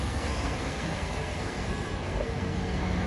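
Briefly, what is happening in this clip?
Road traffic.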